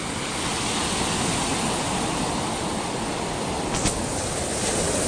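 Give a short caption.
Black Sea surf: small waves breaking and washing up a sandy beach in foam, a steady wash of water.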